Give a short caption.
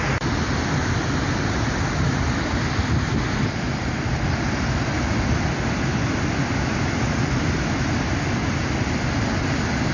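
Steady rushing of a river waterfall swollen with floodwater and the churning rapids below it, with wind buffeting the microphone.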